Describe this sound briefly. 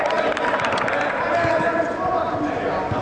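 Players calling and shouting to each other during an indoor football game, with the sharp thuds of the ball being kicked.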